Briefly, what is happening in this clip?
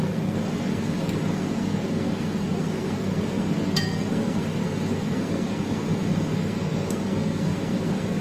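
Scattered light clinks of a utensil against a ceramic bowl and a metal tray as marinade is brushed onto chicken, over a steady fan hum.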